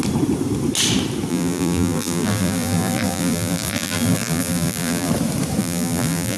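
Campfire of burning logs crackling: a steady low rush of flame with frequent sharp pops and snaps, one louder pop about a second in.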